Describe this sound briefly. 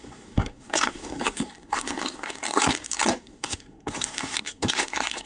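The shrink-wrap is torn off a 2021-22 Upper Deck Series Two hockey card box, the cardboard box is opened, and its foil card packs are lifted out and stacked.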